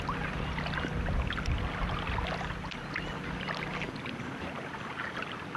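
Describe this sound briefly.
Kayak being paddled: paddle strokes in the water with dripping and many small scattered clicks and ticks.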